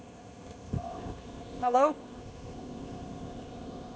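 Engine of a small motor cruiser passing close by on a canal: a steady low drone with several held tones.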